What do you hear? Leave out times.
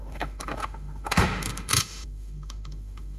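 Scattered sharp clicks and knocks over a steady low hum.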